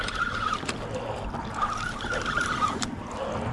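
A steady low motor hum, like a boat engine running, with a wavering higher whine over it and a few light clicks.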